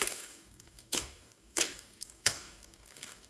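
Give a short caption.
Glossy slime mixed with floam beads being squeezed, folded and pressed by hands, giving sticky clicks and pops in uneven bursts.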